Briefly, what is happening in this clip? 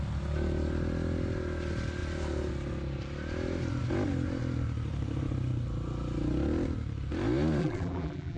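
Dirt bike engine running under way, its revs rising and falling repeatedly as it is ridden along a rough trail.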